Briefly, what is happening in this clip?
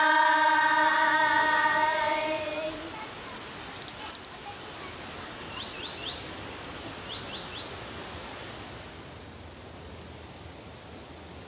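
Children's singing ends on a long held note that fades out. It gives way to the steady hiss of a shallow stream, with small birds chirping in quick groups of two or three several times.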